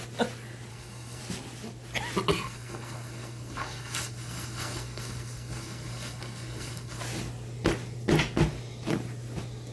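Fabric rustling and soft handling noises as a pillow insert is pushed and worked into a cloth pillowcase, over a low steady hum. A short sharp sound comes about two seconds in, and a few sharp knocks follow close together near the end.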